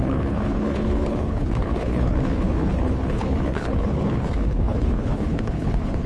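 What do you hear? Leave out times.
Motorcycle engine running steadily under way, with wind rushing over the microphone and a few light clicks.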